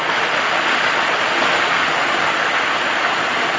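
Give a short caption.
Small cascade on a rainforest stream, water running steadily over a low rock ledge, with a steady high-pitched tone above it.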